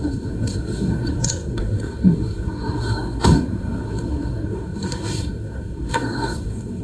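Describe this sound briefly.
Handling noise: scattered light clicks, scratches and rustles.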